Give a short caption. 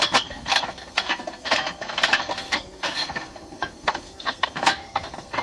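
Metal clicking and clanking from a simple water-well drilling rig at work.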